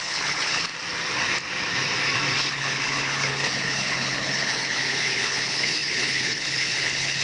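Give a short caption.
Lego toy train's electric motor running steadily as the train travels along plastic track.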